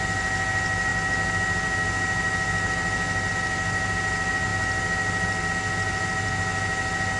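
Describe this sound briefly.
Steady helicopter cabin noise: a constant high whine over a low hum, unchanging.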